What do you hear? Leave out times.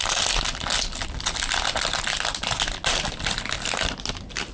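Bursts of quick clicking and crinkling handling noise, with short quieter gaps between them.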